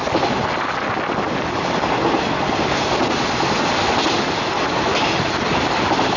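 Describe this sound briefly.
A JR 415 series electric multiple unit running at speed, heard from inside the car: a steady running noise of wheels on track, with the clickety-clack of rail joints.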